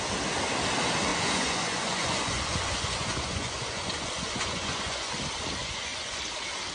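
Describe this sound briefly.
Water splashing and rushing as a Skoda hatchback drives through a flooded ford, its wheels and front pushing a bow wave.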